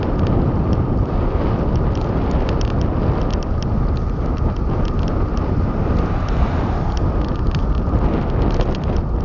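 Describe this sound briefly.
Wind buffeting the microphone of a handlebar-mounted camera on a moving bicycle, a steady loud rumble, mixed with tyre and road noise and scattered small clicks and rattles.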